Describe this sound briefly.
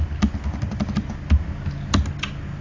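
Typing on a computer keyboard.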